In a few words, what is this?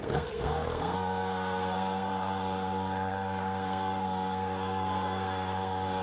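dirt bike engine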